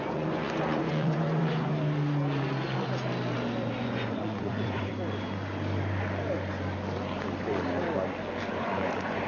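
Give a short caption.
Propeller aircraft flying low overhead, its engine drone falling steadily in pitch as it passes.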